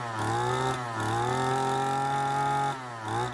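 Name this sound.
brush cutter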